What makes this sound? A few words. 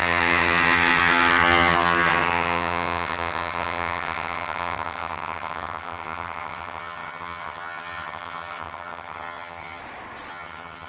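vehicle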